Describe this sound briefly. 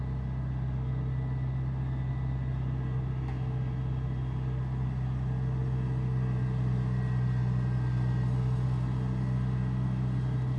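Kubota DC70 combine harvester's diesel engine running steadily as the machine drives on its tracks.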